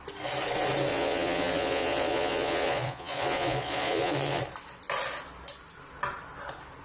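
Sewing machine running in two stretches of stitching, with a short break about three seconds in. It stops near the five-second mark and is followed by a few sharp clicks and taps.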